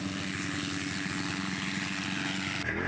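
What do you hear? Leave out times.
Sport UTV (side-by-side) engines running hard at high revs, mostly holding a steady pitch.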